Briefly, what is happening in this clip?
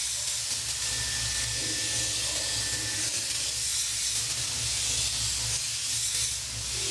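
Steady hissing noise over a low hum, with faint short tones coming and going.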